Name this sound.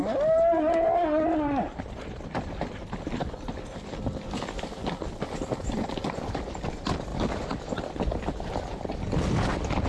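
cow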